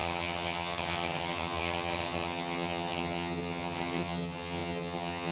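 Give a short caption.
Heavy rain pouring steadily, with thunder rumbling low now and then.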